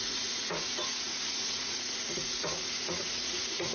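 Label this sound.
frying pan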